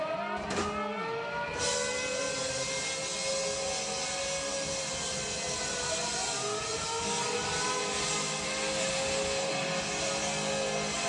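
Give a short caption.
A wailing, siren-like sound played loud through a concert PA, several tones slowly sliding up and down in overlapping swells.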